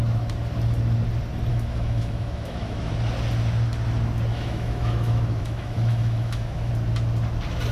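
A steady low engine drone aboard a sailing yacht underway, with water rushing past the hull.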